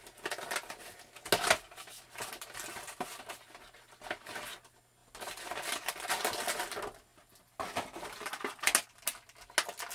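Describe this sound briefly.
Plastic toy packaging crinkling and rustling as an action figure and its accessories are unpacked from the box, with many sharp crackles and clicks.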